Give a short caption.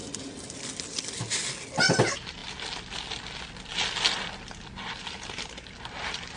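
Thin plastic disposable gloves and a plastic bag crinkling and rustling as gloved hands press and fold a lettuce-filled sub sandwich closed.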